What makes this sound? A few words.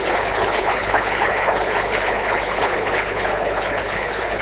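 applause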